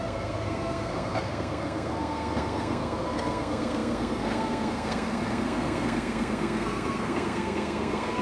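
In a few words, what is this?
train horn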